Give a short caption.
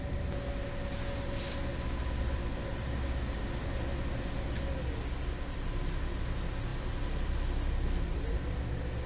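A trawler yacht's twin inboard engines running steadily at slow cruising speed: a low rumble, with a thin higher tone above it that drifts slightly in pitch.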